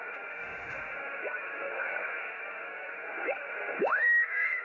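Yaesu HF transceiver's receiver audio on an amateur band: a hiss of band noise with whistles of signals rising in pitch as they slide through, as when the dial is tuned across the band. Near the end one whistle rises and holds as a steady tone.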